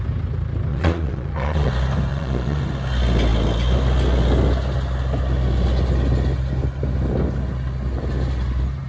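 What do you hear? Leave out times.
Diesel engines of a small crawler bulldozer and a dump truck working, a steady low drone that swells and eases under load.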